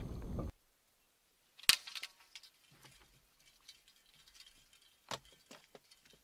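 Wind buffeting the microphone, cut off abruptly under half a second in, followed by a quiet stretch of scattered sharp clicks and light taps; the loudest click comes about one and a half seconds in, another about five seconds in.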